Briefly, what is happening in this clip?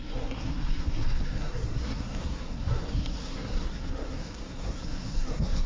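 Wind buffeting an action camera's microphone as a bicycle rolls along a wet gravel track, with tyre noise on the wet surface.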